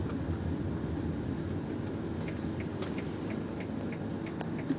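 Car running, heard from inside the cabin: a steady low engine and road hum. From about halfway in there are faint, short, repeated ticks.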